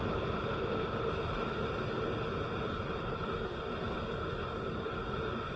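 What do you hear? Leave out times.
Vehicle driving on a wet road.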